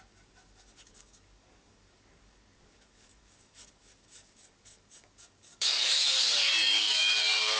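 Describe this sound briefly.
Scissors snipping and rustling through a paper template in a run of short strokes, with one sharp click a while later.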